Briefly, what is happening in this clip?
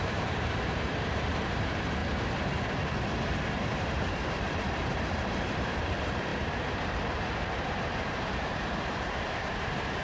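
Freight train cars rolling past, a steady, even noise of steel wheels on rail that holds at one level throughout.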